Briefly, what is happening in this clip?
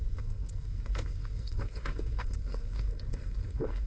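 Close-miked chewing and mouth sounds of someone eating soft food, macaroni and cheese and chicken and dumplings, with a black plastic fork scraping and clicking against a plastic takeout bowl. A steady low hum runs underneath.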